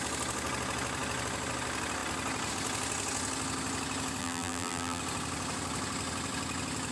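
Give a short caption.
Small engine of a mud-suction pump running steadily at a constant speed.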